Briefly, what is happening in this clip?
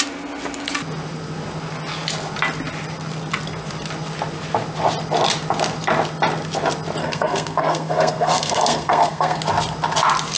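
Knife cutting and trimming a crisp baked waffle sheet in a metal baking tray: sharp clicks and scrapes of the blade against the crust and tray.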